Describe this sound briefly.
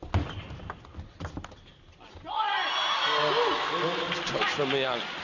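Table tennis ball clicking off the bats and table in a short rally.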